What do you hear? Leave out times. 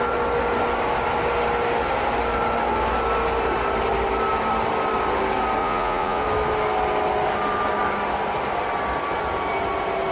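Meitetsu Inuyama Line express train running, heard from inside the passenger car.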